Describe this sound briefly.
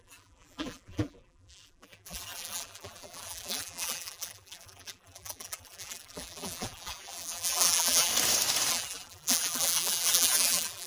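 Tissue paper and plastic wrapping rustling and crinkling as a cardboard sneaker box is unpacked by hand.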